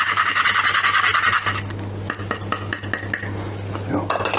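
Hand-held nutmeg mill grinding nutmeg: a fast, even rasping of about ten strokes a second that stops a little under two seconds in. A few light clicks and knocks follow.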